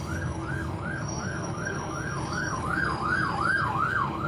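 Emergency-vehicle siren in a fast yelp, its pitch sweeping up and down about two or three times a second, getting louder toward the end and then fading. It is heard from aboard a transit bus, over the steady low running of the bus's Cummins ISL9 diesel engine.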